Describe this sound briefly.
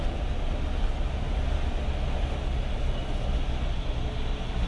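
Motorcycle engine running steadily under heavy wind noise while riding at speed on an open road.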